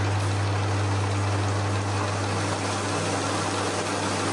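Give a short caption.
A belt-driven washing pump with an electric motor.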